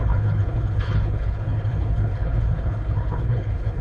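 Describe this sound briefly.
Steady low rumble inside the cab of a class 130 electric locomotive hauling a heavy freight train, from running gear and onboard equipment.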